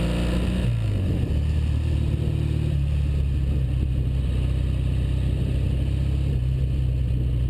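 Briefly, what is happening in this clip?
Norton Dominator 99's 600 cc parallel-twin engine running under load on the road, just rebuilt. Its revs climb.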